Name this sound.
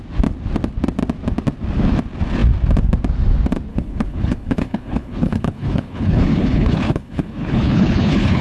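fireworks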